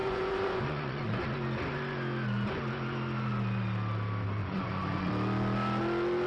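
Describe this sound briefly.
Mercedes-AMG GT3 race car's 6.2-litre V8 heard onboard at racing speed.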